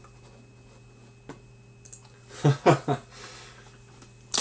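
Low room hum with a faint click and a short murmured voice sound, then, near the end, a loud crinkling rustle of the plastic wrapper on a sealed pack of hockey cards as it is picked up.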